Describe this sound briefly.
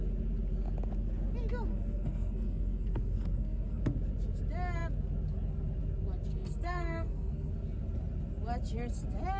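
Tour boat under way.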